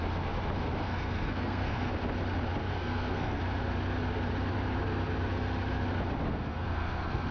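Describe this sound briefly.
ATV engine running steadily while riding along a trail, with small rises and dips in engine speed.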